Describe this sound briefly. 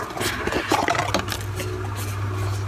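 Cardboard Redmi Note 9 retail box handled and opened.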